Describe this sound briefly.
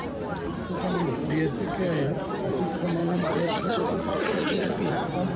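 Several people talking at once around the microphone: crowd chatter with overlapping voices.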